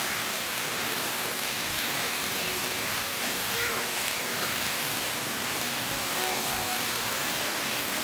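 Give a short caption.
Indoor fountain's water jets splashing into its pool: a steady, even rush of falling water.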